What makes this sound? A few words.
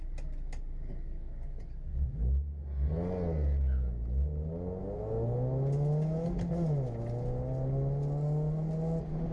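car engine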